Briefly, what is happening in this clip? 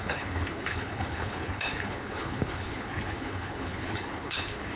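Hand mixing mutton pieces with a wet spice and mustard-oil marinade in a bowl: soft wet mixing with scattered sharp clinks of the hand and ring against the bowl.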